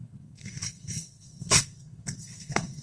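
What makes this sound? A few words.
karate kata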